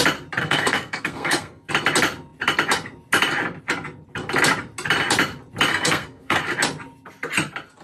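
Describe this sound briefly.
Garage door torsion spring being turned by hand with steel winding bars.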